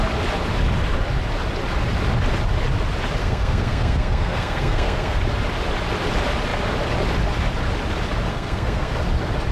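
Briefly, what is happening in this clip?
Wind buffeting the microphone over the steady rush of water along a sailboat's hull while under way.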